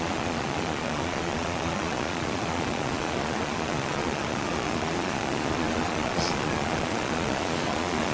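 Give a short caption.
Rushing water of a rocky stream tumbling over boulders, a steady even rush that grows gradually louder.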